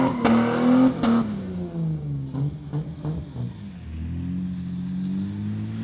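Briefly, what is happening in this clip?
Nissan Patrol SUV's engine revving hard as it slides across a wet surface.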